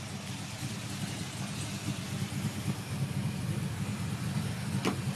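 SS wagon's V8 engine idling steadily, growing a little louder toward the end, with a single click shortly before the end.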